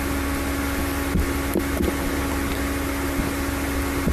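Steady electrical hum and hiss picked up by the recording microphone, with a few short soft thumps about a second and a half and two seconds in, and one more near the end.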